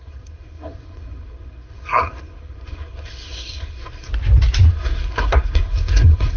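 A dog gives one short bark about one and a half seconds in. A few seconds later comes a run of knocks, clicks and thuds as paper cards are slid and a metal butter knife is set down on the tabletop.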